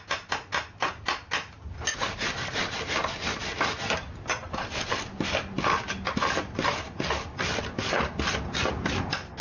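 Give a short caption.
Pointed chipping hammer striking a fresh stick-weld bead on a steel bracket held in a vise, knocking off slag.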